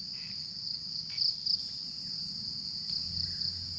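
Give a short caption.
A steady, high-pitched insect chorus carries through the dusk forest.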